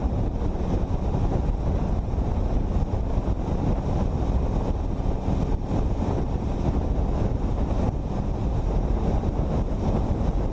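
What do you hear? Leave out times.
Steady wind rush on the microphone with the rumble of tyres and engine from a vehicle cruising at highway speed.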